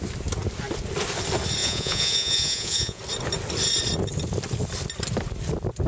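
Wind buffeting the microphone and water rushing along the hull of an Impala 28 sailing yacht under way. A high rattling whir comes in about a second in for roughly two seconds and briefly again near four seconds.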